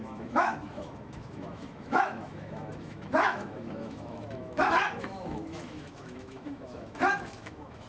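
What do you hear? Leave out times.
A boxer's short, forceful grunts and exhalations as he throws punches while shadowboxing.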